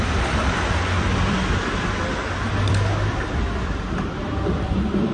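Steady traffic noise with a low hum underneath.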